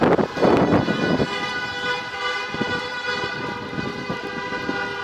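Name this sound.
car horn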